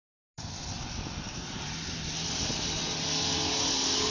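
Nissan Patrol SUV engine running hard as it drives up a sand dune and draws near, growing louder, under a strong steady hiss. The sound cuts in about half a second in.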